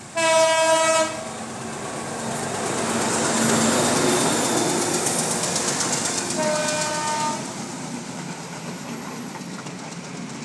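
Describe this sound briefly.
Sri Lanka Railways M10 diesel locomotive passing at speed with a passenger train.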